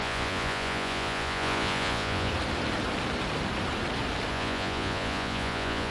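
Steady rain falling, heard from under the tiled roof of a covered wooden wall walkway, with water dripping from the eaves; briefly a little heavier about one and a half seconds in.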